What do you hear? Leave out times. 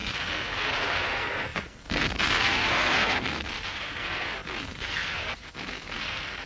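Hiss and crackle of an old film's optical soundtrack.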